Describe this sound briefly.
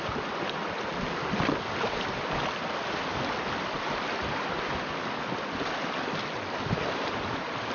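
River water rushing and splashing through a choppy riffle around an inflatable kayak, a steady hiss with a few brief louder splashes.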